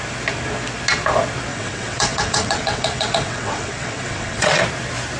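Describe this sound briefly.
Kitchen spoon knocking against a pot and a tin can: a quick run of light taps.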